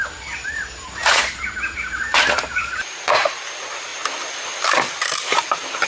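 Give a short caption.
Machete striking green bamboo.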